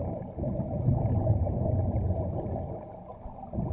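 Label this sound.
air bubbles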